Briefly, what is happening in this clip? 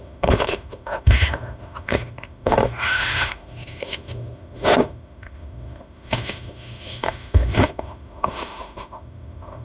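Cardboard cosmetic boxes and a kraft paper bag handled on a tabletop: scattered knocks and taps as boxes are picked up and set down.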